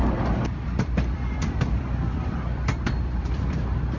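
Carriage of a 15-inch gauge miniature railway running along the track: a steady low rumble, with sharp clicks in two pairs about two seconds apart as the wheels cross rail joints.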